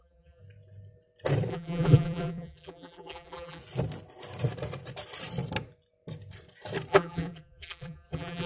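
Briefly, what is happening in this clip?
Steel spoon scraping thick frost in an old freezer compartment, in repeated uneven strokes with short pauses between them.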